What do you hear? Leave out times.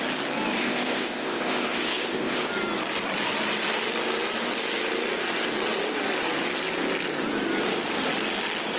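Several demolition derby cars' engines revving and running together, their pitches rising and falling against each other as the cars drive and push in the dirt arena.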